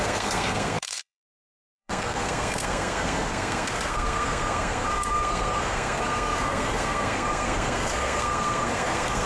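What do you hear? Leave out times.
Heavy machinery engines running steadily, with a vehicle's reversing alarm beeping in a regular pattern.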